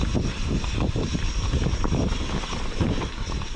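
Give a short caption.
Wind buffeting the microphone over the rumble and rattle of a bike ridden fast down a rough dirt trail, with frequent small knocks from bumps.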